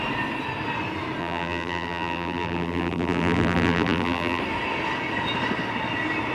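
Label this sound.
freight train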